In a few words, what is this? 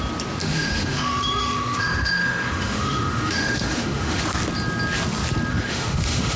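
wind chime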